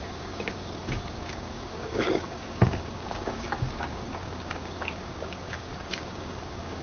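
A person biting into and chewing soft, dense mung bean cakes: scattered small wet mouth clicks and smacks, with a louder bite-and-chew sound about two and a half seconds in.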